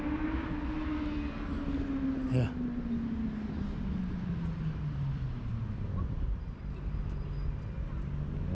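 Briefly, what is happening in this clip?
City street traffic: motor vehicle engines rising and falling slowly in pitch as they accelerate and pass, over a steady low rumble.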